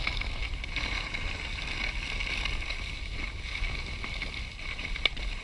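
Skis sliding over packed snow, a steady hiss, with wind buffeting the microphone as a low rumble; a light click near the end.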